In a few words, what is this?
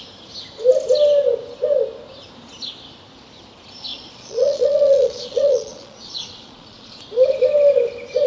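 collared dove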